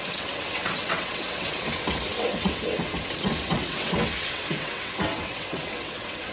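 Chicken and vegetables in tomato pasta sauce sizzling in a frying pan, with a steady hiss, while a wooden spatula stirs them and scrapes and knocks against the pan now and then.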